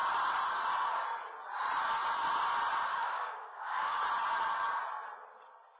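A group of monks calling out "sādhu" together three times, each call a long held shout of about a second and a half, the traditional response of assent at the end of a Dhamma talk.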